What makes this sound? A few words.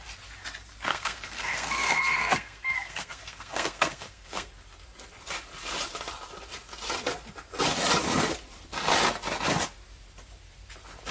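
rooster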